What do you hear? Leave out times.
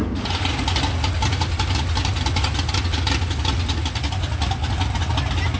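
Dirt late model race car's V8 engine running at a steady idle, a deep, even rumble throughout.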